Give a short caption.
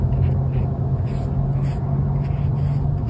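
Soft, faint scratching of a flat watercolour brush dabbing and stroking paint onto drawing paper, many short strokes, over a steady low hum.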